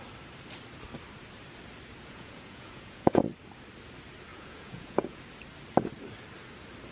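Dull knocks of rocks and a log round being handled and set down for a fire ring, with a loud double knock about three seconds in and two shorter knocks near the end, over a steady hiss.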